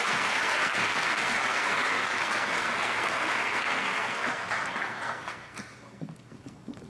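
Audience applauding, a dense steady clapping that fades out about five and a half seconds in.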